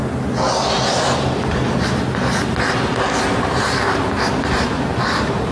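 Chalk writing on a blackboard: faint scratching and small taps of the chalk as words are written, a little louder about a second in.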